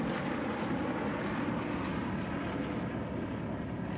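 A formation of Yak-52 aerobatic trainers flying overhead together, their nine-cylinder radial engines and propellers making a steady, loud drone.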